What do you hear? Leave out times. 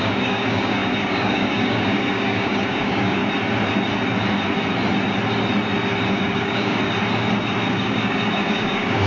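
Subway tunnel hermetic gate, a massive steel blast-and-flood door, being driven shut by its electromechanical drive: steady mechanical running noise with a thin, high whine over it.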